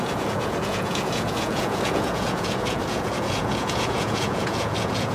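Sand poured from above onto a smouldering stuffed toy to smother its flames: a steady grainy hiss with many faint ticks.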